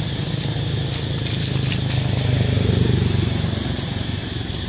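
Steady low rumble, slightly louder in the middle, with a few faint crackles of dry leaf litter being stirred.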